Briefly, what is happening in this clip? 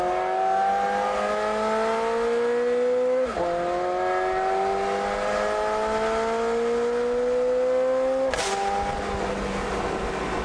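McLaren 720S twin-turbo V8 with a non-valved titanium double X-pipe exhaust and free-flow downpipes, heard from inside the cabin. It cruises with its pitch slowly falling.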